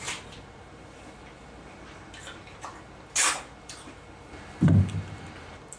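Bites into a crisp green apple: a short crunch just after the start and a loud, sharp crunch about three and a half seconds in. A dull low thump follows about a second and a half later, with a few small clicks near the end.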